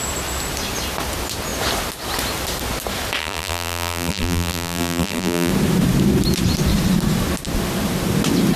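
Small wood campfire crackling, with scattered sharp pops from the burning sticks as the embers are poked and stirred with a stick. From about three and a half seconds in, a low rustling joins the pops until near the end.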